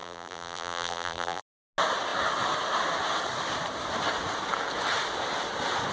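Steady rushing noise of volcanic gas and steam jetting out of a fresh lava fissure. It breaks off in a brief total silence about one and a half seconds in.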